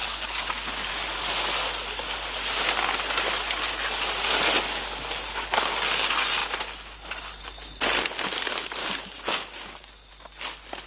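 Palm leaves and undergrowth rustling and crunching as they are handled and dragged, a dense continuous rustle that thins out near the end into separate crackles and snaps as the leaves are gathered into a bundle on the leaf litter.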